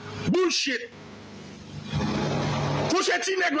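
A man's voice repeating a short phrase: a brief burst about half a second in, and more from about three seconds in. Between them is a quieter stretch of low steady hum and hiss.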